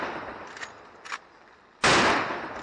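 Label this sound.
rifle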